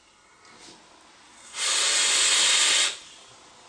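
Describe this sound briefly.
A long draw on an e-cigarette.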